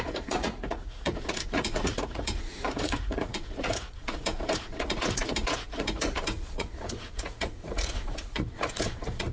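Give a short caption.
Nuts being tightened onto threaded studs through a metal battery retainer bracket with a hand tool: a long run of irregular metallic clicks, clinks and small knocks.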